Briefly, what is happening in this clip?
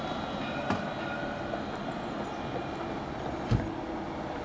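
Light-rail tram running on its track: steady rolling noise with several high, steady whining tones over it. Three short knocks come through.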